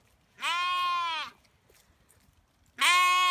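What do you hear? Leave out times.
A lamb bleating loudly.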